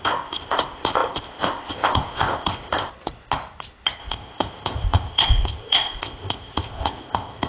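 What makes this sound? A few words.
mortar and pestle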